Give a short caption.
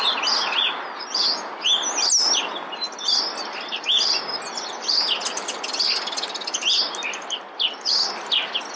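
A chorus of small songbirds chirping.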